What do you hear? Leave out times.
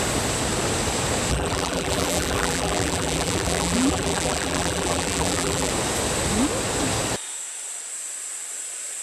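Mountain valley stream rushing in a steady, loud wash of water.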